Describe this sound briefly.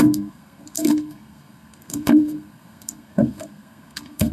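Plastic Lego-compatible bricks being pressed and snapped together by hand.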